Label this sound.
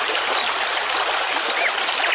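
bird song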